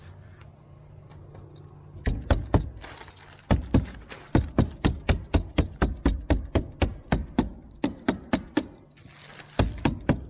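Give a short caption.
Roofing underlayment being fastened to the roof deck.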